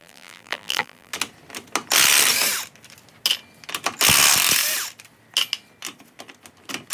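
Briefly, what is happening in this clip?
DeWalt XR cordless impact wrench with a 17mm socket hammering car wheel nuts loose. It runs in four short bursts.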